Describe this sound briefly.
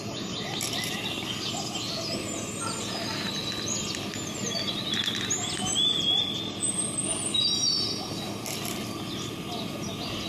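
Birds chirping now and then, in short high twittering calls, over a steady low background hum. A few soft single clicks come from dry lentils dropping from a small wooden scoop into a wooden bowl.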